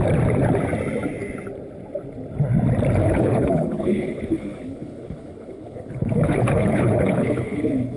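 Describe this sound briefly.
Scuba diver breathing through a regulator underwater.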